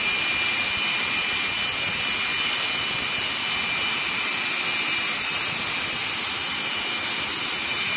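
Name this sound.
jet engine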